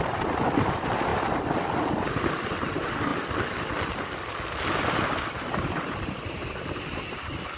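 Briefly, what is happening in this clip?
Wind buffeting the microphone while riding, over steady engine and road noise from the moving motorbike and passing traffic.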